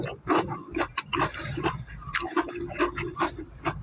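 Close-up mouth sounds of eating: wet chewing and lip-smacking, with an irregular run of sharp clicks and a faint low hum that comes and goes.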